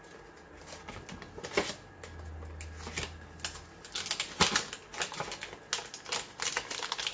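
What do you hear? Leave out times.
Plastic packet of sliced meat being torn open and handled, with bursts of crinkling and rustling and scattered clicks and taps on the cutting board.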